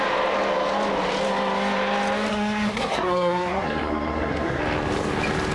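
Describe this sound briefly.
Seat Cordoba WRC rally car's turbocharged four-cylinder engine at full throttle, passing close by on gravel.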